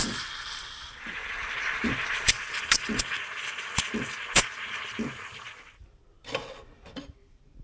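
SUMSATY espresso machine's steam wand hissing in a stainless steel pitcher of milk, frothing it, with scattered sharp clicks. The hiss stops about six seconds in, followed by a few separate knocks.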